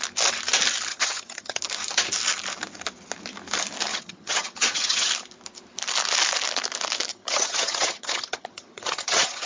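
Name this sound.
plastic bag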